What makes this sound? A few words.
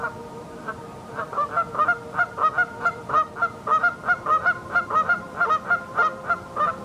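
goose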